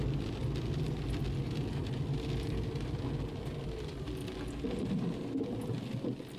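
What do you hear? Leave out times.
Car driving in heavy rain, heard from inside the cabin: a steady engine and tyre hum on the wet road, with raindrops ticking on the windshield and roof.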